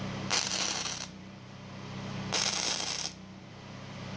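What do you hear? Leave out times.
Gasless flux-core wire welder arcing on thin sheet steel in short stitch welds along a butt joint.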